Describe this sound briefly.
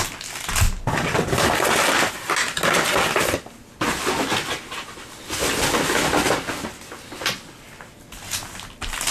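Plastic wrapping and foil trading-card packs crinkling and tearing as they are opened by hand.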